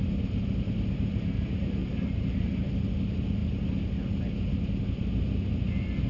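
BMW E36 M3's straight-six engine idling steadily, a low even rumble heard close up from the side of the car.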